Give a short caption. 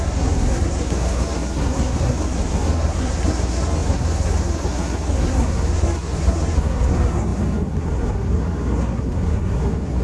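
River cruise boat under way: its engine running steadily under wind buffeting the microphone and water rushing past.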